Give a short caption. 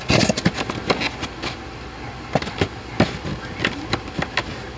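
Scattered light clicks and taps of hands handling unboxing packaging around the car, irregular.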